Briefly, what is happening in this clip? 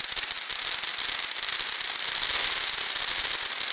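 Black Cat Wild Card firework fountain spraying sparks: a loud, steady hiss thick with fine crackling.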